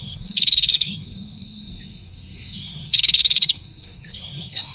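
Female prenjak giving its ngetir call: rapid, buzzy rattling trills, one ending just at the start, another about half a second in and a third about three seconds in, with short thin whistled notes between them. A steady low hum runs underneath.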